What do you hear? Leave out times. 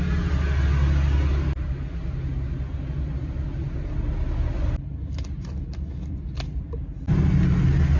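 Foil seasoning sachets of an instant noodle cup crinkling and clicking in the hands, over a loud, steady low rumble whose level jumps up and down abruptly several times.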